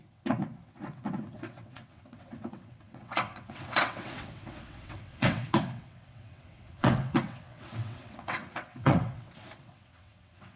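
A camper wiring plug and its cord being handled and fitted into a socket in a pickup's bed: an irregular run of small clicks and knocks, with a few sharper ones in the middle and later part.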